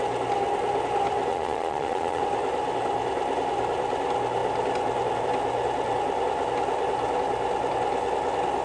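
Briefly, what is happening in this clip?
White 1735 electric sewing machine running and stitching fabric on its straight overlock stretch stitch.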